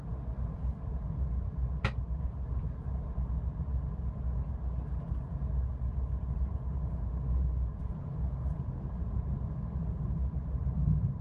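Steady low rumble of a VIA Rail LRC passenger coach running along the track, heard from on board, with one short sharp click about one and a half seconds in.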